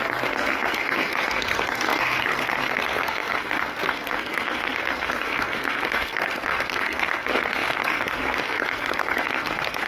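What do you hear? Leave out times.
A cinema audience applauding steadily, a dense sustained clapping from many hands, welcoming guests onto the stage.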